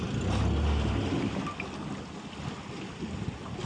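Wind buffeting the microphone over a steady wash of open water around a small boat. A low rumble of wind comes about half a second in.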